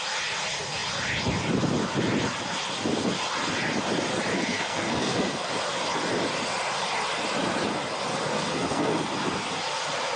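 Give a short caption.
Eurofighter Typhoon's twin jet engines running as it taxis: a loud, steady roar with a faint high whine.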